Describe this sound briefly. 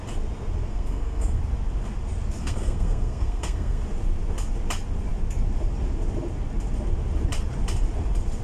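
Volvo B8L double-decker bus on the move, heard from inside on the upper deck.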